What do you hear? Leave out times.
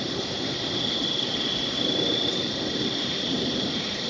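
Insects trilling steadily in the surrounding woods, a constant high-pitched chirr that swells and fades slightly, over faint outdoor background noise.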